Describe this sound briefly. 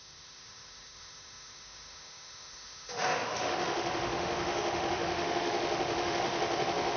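Electric paint-spraying equipment.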